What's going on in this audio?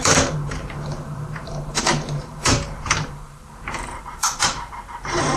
15 REWIND START
Recording of a Panasonic NV-J30HQ VCR.
cassette, loop, pack, recording, retro, tape, vcr, vhs